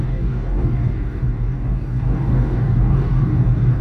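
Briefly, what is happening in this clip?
Steady low rumble of a car driving along a city avenue, engine and tyre noise heard from inside the cabin.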